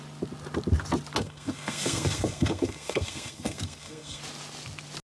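Irregular knocks and thumps on a fishing boat's floor as a just-landed walleye flops and is grabbed, over a steady low hum.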